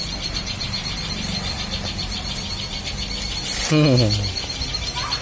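Steady, high, pulsing chirring of insects in the background vegetation. About three and a half seconds in, a short low vocal sound falling in pitch is the loudest moment.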